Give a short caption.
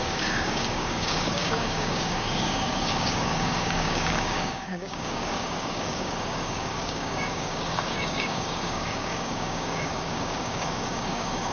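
Steady, high-pitched drone of insects singing in the trees, over quiet outdoor background noise.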